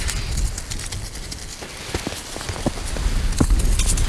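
Handling noise from a body-worn camera as the wearer moves: a low rumble of rubbing against clothing with a few scattered soft knocks and clicks, the sharpest near the end.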